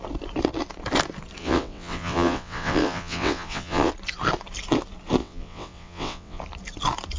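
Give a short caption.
Ice dusted with matcha powder being bitten and chewed, close-miked.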